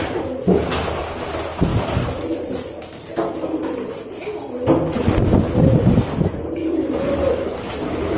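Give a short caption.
Several domestic pigeons cooing over one another, continuously.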